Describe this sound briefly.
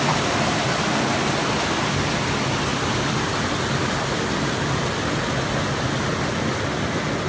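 Small hot-spring waterfalls splashing over rocks into a pool.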